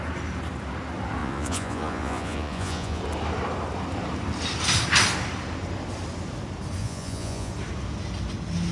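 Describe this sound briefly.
Freight train of covered hopper cars rolling slowly, a steady low rumble.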